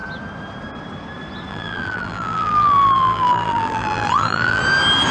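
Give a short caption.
Emergency vehicle siren wailing in slow rising-and-falling sweeps.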